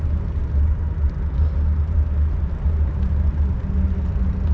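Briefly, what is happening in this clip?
Riding noise picked up by a bicycle's handlebar-mounted camera: a steady low rumble of wind and road noise.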